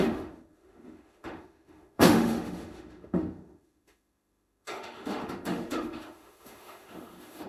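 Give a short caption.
A series of sharp metal knocks and clanks from hand tools working on a steel car body panel.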